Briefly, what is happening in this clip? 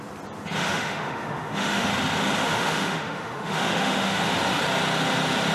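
A small motor runs in three bursts.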